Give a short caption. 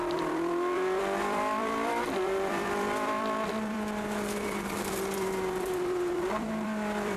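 Car engine heard from inside the cabin while lapping a race track, revving up through the gears in repeated rising sweeps and dropping back in pitch on lifts and downshifts for the corners.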